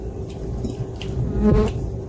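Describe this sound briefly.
Puppies lapping and chewing soft food from stainless steel feeding pans: many small wet clicks and taps over a steady buzzing hum.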